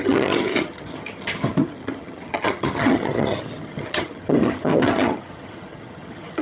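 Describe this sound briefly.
Scalpel blade cutting through a cardboard box, an uneven series of scraping, rasping strokes, with a few sharp knocks in between.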